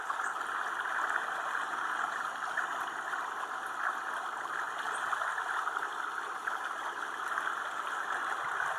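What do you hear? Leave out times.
Steady, even rushing noise, like running water, with no clear bird calls.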